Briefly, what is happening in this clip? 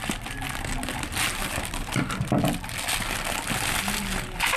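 Thin plastic courier pouch crinkling and rustling as it is cut open with scissors and pulled apart, with scattered sharp crackles of the plastic.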